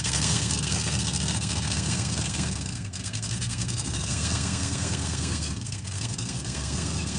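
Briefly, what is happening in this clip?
Small-block Chevy V8 of a 1979 Chevrolet Malibu running loud at idle and revved in short blips several times.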